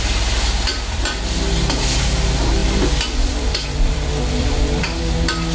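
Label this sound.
stir-frying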